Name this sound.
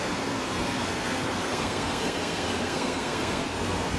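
waterfall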